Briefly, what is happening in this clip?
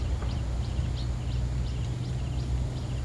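Rural outdoor ambience.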